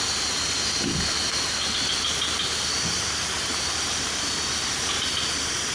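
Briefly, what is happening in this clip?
Night rainforest insect chorus: a steady high-pitched buzzing.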